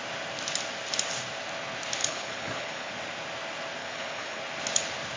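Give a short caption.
Computer mouse buttons clicking, faint and irregular, about twenty sharp clicks with a few close pairs, over a faint steady hum.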